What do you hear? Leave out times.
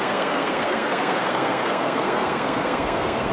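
Fast-flowing floodwater rushing across a street: a steady, even rush of moving water.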